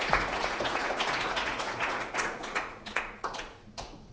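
Small audience applauding, dense at first and dying away to a few scattered claps near the end.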